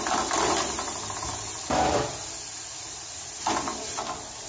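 Sliced onion sizzling in a dry nonstick frying pan, cooked without oil, while a wooden spoon stirs it with scrapes and knocks against the pan. The loudest knock comes about two seconds in. Liver fillets searing in a second pan add to the steady sizzle.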